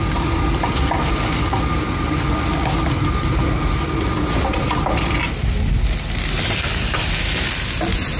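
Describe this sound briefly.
Wood fire crackling under a pot in a cinder-block stove, with scattered sharp pops.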